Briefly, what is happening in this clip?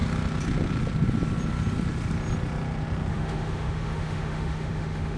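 The engine of a tanker spray rig running steadily while its spray cannon sprays the stockpile, over a steady hiss.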